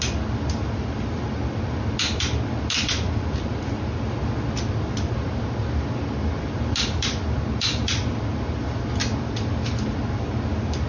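Click-type torque wrench clicking as it breaks over on an LQ4 6.0 cylinder head bolt at 80 ft-lb, which shows the bolts being re-checked are already at torque. There are sharp clicks in pairs about two and two and a half seconds in, and two more pairs around six and a half and seven and a half seconds in, with a few fainter ticks, over a low steady hum.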